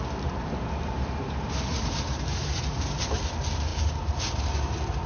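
Street background noise: a steady low traffic rumble with a faint hum and a few sharp clicks.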